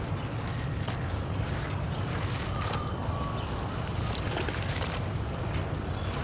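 Hands sloshing and swishing in a basin of water, stirring crumbled dry clay into mud, with scattered small gritty clicks.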